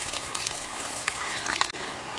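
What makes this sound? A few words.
stream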